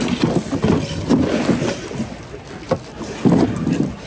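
Items being rummaged through in a cardboard box: cardboard flaps and plastic-wrapped goods shuffling and rustling, with a few sharp knocks.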